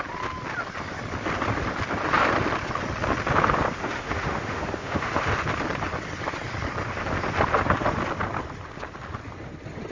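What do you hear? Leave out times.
Heavy storm surf breaking on a rock breakwater, swelling and easing in repeated surges, with strong wind buffeting the microphone.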